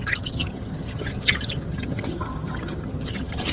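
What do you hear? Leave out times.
Freshly caught fish flapping in shallow water in a metal pot, making irregular wet splashes and flicks with drips and trickles between them.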